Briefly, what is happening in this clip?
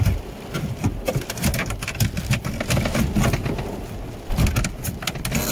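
Scattered plastic clicks and knocks of a double-din car stereo head unit being pushed and worked into the dashboard fascia, against its clips and tucked-in wiring, with cloth rustling close to the microphone.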